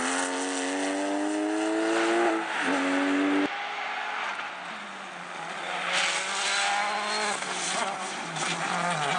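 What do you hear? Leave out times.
Rally cars at full throttle.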